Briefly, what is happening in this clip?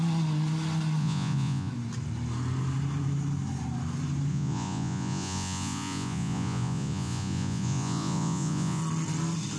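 Engines of several demolition derby cars running and revving at once, their pitches rising and falling as the cars accelerate and slow.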